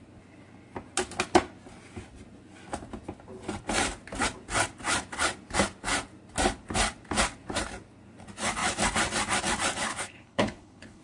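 Raw potato being grated on a plastic box grater: rhythmic rasping strokes about two a second, then a quicker run of short strokes, with a single knock near the end.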